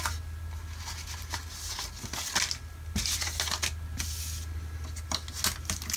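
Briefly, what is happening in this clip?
Paper being folded and creased by hand on a wooden tabletop: scattered crisp crackles and taps as the sheet is handled and pressed flat, over a faint steady low hum.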